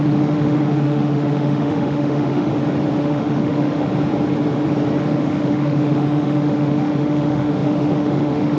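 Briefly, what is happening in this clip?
Car cruising at a steady speed.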